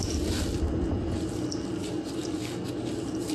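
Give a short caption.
Gloved hand pressing battered shrimp into a crumb coating in a stainless steel bowl: soft, irregular crunching and rustling of the crumbs and the plastic glove.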